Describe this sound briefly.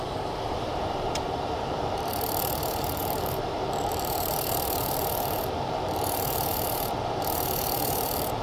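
Lathe running with a carbide turning tool cutting into a spinning cast-resin blank holding a mini golf ball, peeling off long resin shavings in a steady, continuous cutting noise. The resin is soft and turns easily.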